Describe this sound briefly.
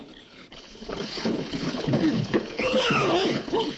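Shrill squealing cries that swoop up and down in pitch.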